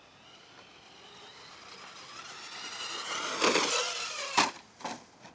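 Traxxas 4x4 electric RC car's motor whining and rising in pitch as it speeds up toward the jumps, then two hard thuds as it lands and bounces on the dirt, followed by a few lighter knocks.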